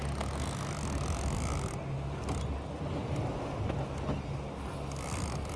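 Boat engine running with a steady low hum, with wind and water hiss over it.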